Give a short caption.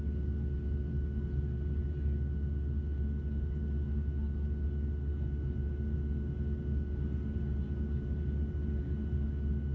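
Cabin noise of a Boeing 737-700's CFM56-7B turbofan engines at takeoff thrust, heard from a seat over the wing.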